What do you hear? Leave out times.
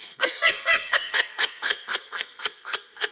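High-pitched laughter: a short burst, a brief pause.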